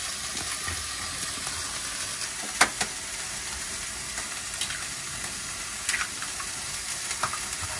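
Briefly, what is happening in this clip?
Scrambled eggs sizzling steadily in a frying pan on a gas stove, stirred with a spatula that now and then clicks and scrapes against the pan.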